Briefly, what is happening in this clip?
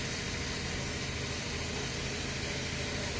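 Compressed-air spray gun with a gravity cup, hissing steadily as it blasts a fine diesel mist over a backhoe loader's engine and tyre to wash off grime.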